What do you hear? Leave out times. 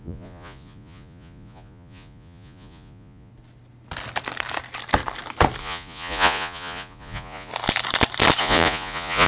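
Hobby box of 2014 Bowman Draft cards being opened, and its foil card packs pulled out and torn open: crinkling, rustling and tearing in two long bouts with a quiet pause between them.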